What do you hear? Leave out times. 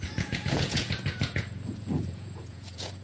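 Rooster giving a few short, soft clucks while rustling and scratching through dry leaves.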